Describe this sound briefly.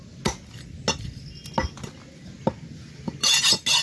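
Cleaver chopping goat meat and bone on a wooden log chopping block.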